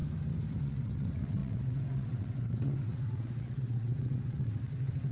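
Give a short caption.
Steady low rumble that holds even throughout.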